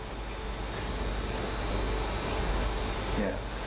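Steady rushing room noise with a low hum underneath, growing slightly louder over the few seconds, then a brief 'yeah' near the end.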